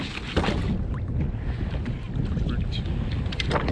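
Wind rumbling on the microphone in a steady low buffeting, with a few short clicks and knocks in the first second.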